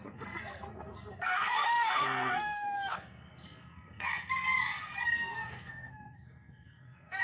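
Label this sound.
rooster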